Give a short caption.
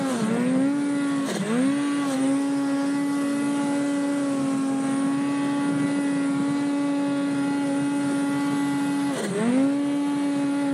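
Snowmobile engine held at high, steady revs on a steep uphill climb.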